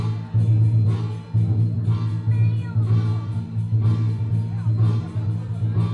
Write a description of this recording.
temple fair, Firecrackers and fireworks sound